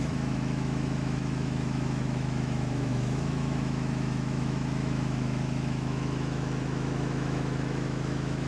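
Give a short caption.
A Statesman riding mower's 20 hp Briggs & Stratton V-twin is cranked on choke by its electric starter.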